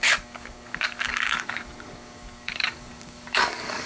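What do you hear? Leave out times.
Small clicks, taps and rustles of things being handled at a Buddhist home altar.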